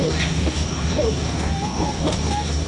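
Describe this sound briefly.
Flock of chickens clucking.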